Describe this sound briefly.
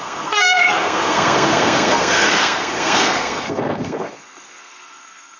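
Double-deck electric multiple unit running through a station at speed.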